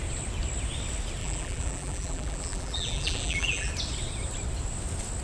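Savanna ambience: a steady low rumble under a steady high-pitched drone, with short bird chirps near the start and again about three seconds in. It all cuts off abruptly just before the end.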